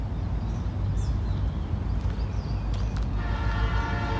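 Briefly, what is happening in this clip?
Norfolk Southern locomotive air horn sounding as a chord.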